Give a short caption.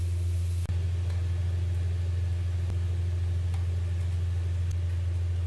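A steady, loud low hum, unchanging throughout, with a few faint clicks.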